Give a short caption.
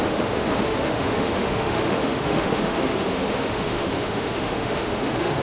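Corn grinder running steadily, blowing ground corn and cob through its spout pipe into a wooden wagon box: a loud, unbroken rushing noise, with a Farmall tractor running close by.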